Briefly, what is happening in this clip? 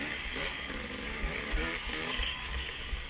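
Dirt bike engine heard from a camera mounted on the bike, its pitch rising and falling continuously with the throttle on a rough trail. Frequent sharp knocks and rattles from bumps run through it.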